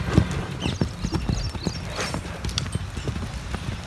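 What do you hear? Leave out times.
Hoofbeats of two Marwari horses cantering loose on soft sand: a quick, uneven run of dull thuds.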